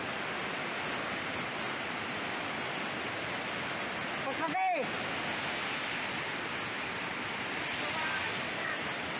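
Brown floodwater of a swollen river rushing steadily, a constant noise with no breaks.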